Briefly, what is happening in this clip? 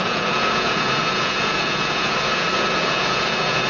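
Aérospatiale Gazelle helicopter hovering just above the ground: steady whine from its Turbomeca Astazou turboshaft, with several high steady tones over rotor noise.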